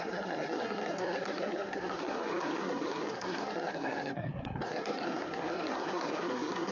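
Skateboard wheels rolling on rough asphalt with a steady grinding rumble, broken by a few sharp clacks of the board.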